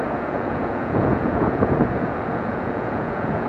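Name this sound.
train horn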